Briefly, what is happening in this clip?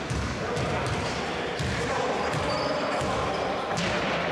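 Basketball being dribbled on a hardwood gym floor during play, the bounces echoing in the hall, with players' voices calling out over it.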